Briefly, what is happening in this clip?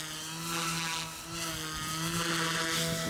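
SAB Goblin Fireball electric RC helicopter in flight: a steady whine from its motor and rotor.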